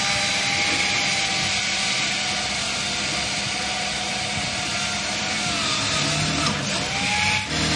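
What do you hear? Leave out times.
Electric drill boring through a steel tube, a steady whine whose pitch sags and recovers a few times as the bit bites.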